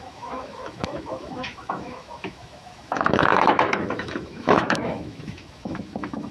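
Close face-off between a fox and a cat: small scratching and rustling clicks on wood and straw, broken about three seconds in by a loud, harsh, rasping outburst lasting about a second, then a shorter one near five seconds, as the cat drops back from the fox's box.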